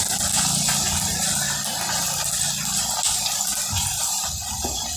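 Carrot slices deep-frying in hot oil in a black iron kadai: a steady sizzle with scattered small crackles and one sharper tick about three seconds in, slowly fading. The chips are still pale and are being fried slowly until crisp.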